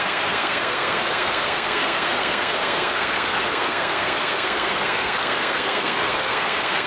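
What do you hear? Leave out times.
Steady, even hiss that stays the same throughout, with no separate events or tones.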